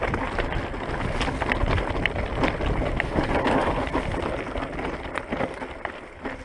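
Mountain bike rolling over rough ground: tyre noise and the rattle of the bike, with wind on the microphone. It dies away about three-quarters of the way through as the bike stops.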